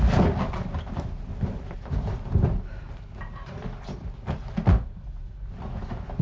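Irregular knocks, thuds and rustling, with a dense rustle near the start and a sharp knock about five seconds in.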